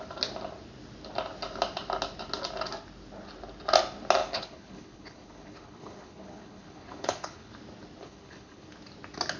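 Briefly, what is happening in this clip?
Flame point Siamese cat eating from a plastic bowl.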